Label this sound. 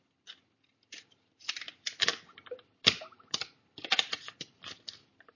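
paper banknote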